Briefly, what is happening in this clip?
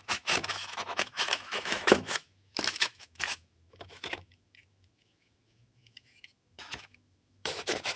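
Handling noise from parts being pulled out of a polystyrene foam packing insert and plastic wrapping: several separate bursts of rubbing, scraping and rustling with short quiet gaps between them.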